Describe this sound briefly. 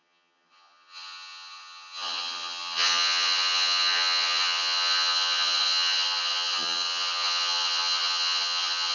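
High-pressure air hissing out of a Hatsan Flash PCP air rifle's air cylinder through its opened bleed screw as the cylinder is degassed.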